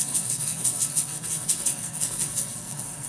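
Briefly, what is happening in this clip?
Salt-and-pepper shaker can being shaken over a pan of pork tripe.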